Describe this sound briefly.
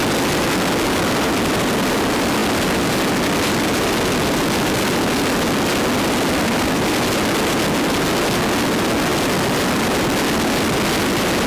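Motorcycle cruising at highway speed: a steady, loud roar of wind on the microphone mixed with the engine's drone, unchanging throughout.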